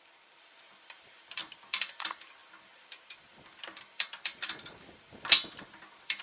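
Massey Harris 30 power take-off shaft knocking and clicking against the inside of the tractor's rear housing as it is pushed in and turned by a pipe handle, hunting for the splined coupling it has not yet engaged. The clicks come irregularly, the loudest about five seconds in.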